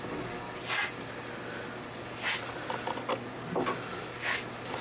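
Putty knife spreading epoxy paste over a crack in a concrete wall, a soft scrape every second or two with a few small clicks in between.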